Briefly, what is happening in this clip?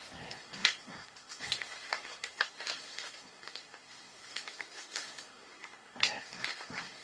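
Plastic food packaging being crinkled, crackled and pulled at by hand as someone struggles to open it, with scattered light knocks on the table.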